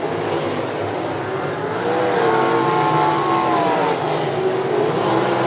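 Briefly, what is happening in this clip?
Several race car engines running at speed on the track, their pitches rising and falling as the cars throttle through the corners and pass.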